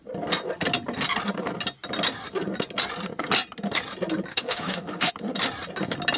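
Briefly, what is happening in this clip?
Miniature DIY hand pump worked by its lever, its mechanism giving a dense, continuous run of rapid clicks.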